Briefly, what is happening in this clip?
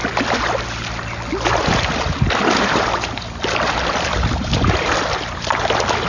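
Shallow river water sloshing and splashing around wading legs, with irregular splashes over a continuous rush of water.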